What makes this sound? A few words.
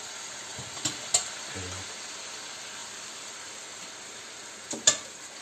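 syrup sizzle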